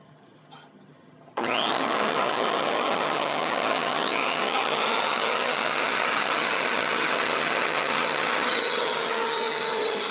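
A Dremel rotary tool in its workstation stand starts about one and a half seconds in with a rising whine, then runs at high speed as its cutter bit inlets a black walnut grip blank. A few small clicks come before it starts, and it stops abruptly near the end.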